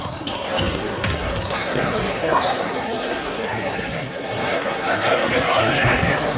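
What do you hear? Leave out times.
A basketball bouncing on a hardwood gym floor during play, with short knocks scattered through, over a steady bed of crowd and player voices.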